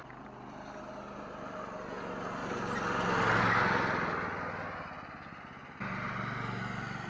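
Small petrol engines of rental go-karts running on the track, a steady engine drone that swells to its loudest about three and a half seconds in as a kart passes close, then fades. The sound jumps back up abruptly about five and a half seconds in.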